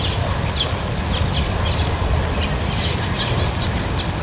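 Small birds chirping: short, high chirps a few times a second, over a steady low rumble.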